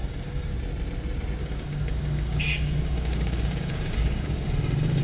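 Car engine running at low speed, heard from inside the cabin as a low steady hum that grows a little louder toward the end. A short high beep sounds about two and a half seconds in.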